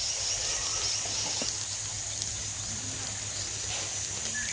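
Steady high-pitched insect drone over a low hum, with a short falling bird chirp near the end.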